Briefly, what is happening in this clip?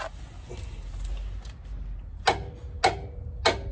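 Hammer blows on a ball joint separator to force the BMW E36's front control arm ball joint loose.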